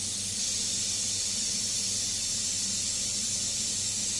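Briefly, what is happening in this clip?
Ninja Foodi MAX 15-in-1 multi-cooker venting steam in a steady, high-pitched hiss.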